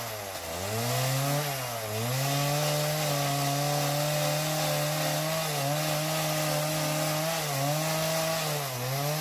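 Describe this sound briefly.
Chainsaw cutting through a wooden board at high speed.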